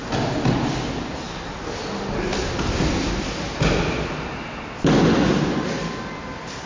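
Bodies thudding onto the training mats as partners are thrown and break their falls: several separate thuds, the loudest about five seconds in, each echoing in the large hall.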